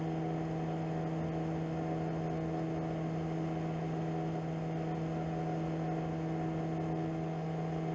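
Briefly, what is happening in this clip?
Brushless electric motor and propeller of a BrotherHobby 3115 900kv-powered AR900 flying wing running at a steady cruise throttle: a constant, unchanging hum, heard from the plane's onboard camera.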